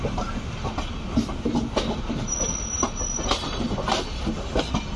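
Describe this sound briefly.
Indian Railways passenger train running, heard from the moving coach: a steady rumble of wheels on the rails with frequent clicks and knocks over rail joints and points.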